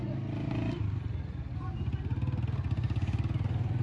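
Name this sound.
motorcycle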